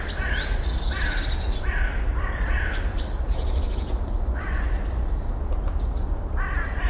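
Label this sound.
crow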